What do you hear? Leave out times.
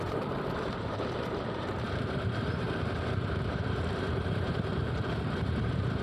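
Honda Activa scooter's small engine running while riding, with wind rush on the microphone.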